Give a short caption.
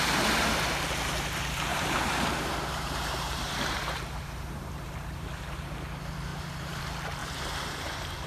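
Small waves washing onto the beach of a calm sea.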